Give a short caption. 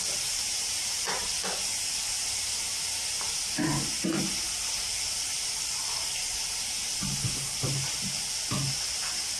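Diced onion with ginger, garlic and green chilli paste sizzling steadily in hot oil in a non-stick pan over a high gas flame.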